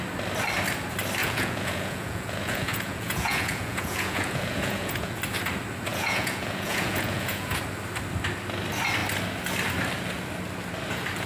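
Vertical pouch packing machine with a pneumatic cup filler running: a steady machine hum with a sharp knock repeating roughly every second as it cycles.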